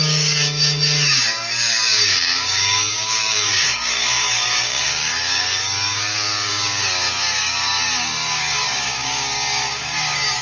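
Electric saw cutting a plastic model-kit part. The motor's steady hum drops in pitch about a second in, then keeps sagging and recovering as the blade bogs down in the plastic and picks up again.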